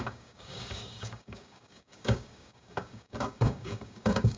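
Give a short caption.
Super Technicolor 580 film projector being handled during disassembly: its plastic housing and metal base are tipped over, pulled apart and set down on a wooden table, giving irregular knocks, clicks and scrapes with short quiet gaps.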